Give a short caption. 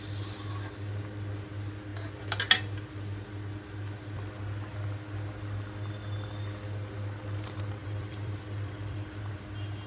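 A metal spoon knocking and scraping against a cooking pan while the curry is stirred, with a few sharp clinks.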